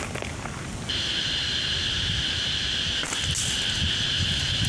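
A steady, high-pitched insect drone starts suddenly about a second in and holds evenly. A little past three seconds two sharp cracks, about a quarter second apart, are the loudest sounds, and faint crackles of leaf litter come before the drone.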